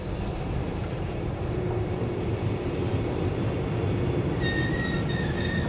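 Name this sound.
freight train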